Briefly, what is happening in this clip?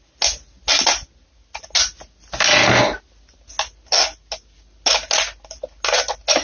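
Plastic action-camera mount parts being handled and fitted together: irregular clicks, knocks and short rubs, with brief pauses between them.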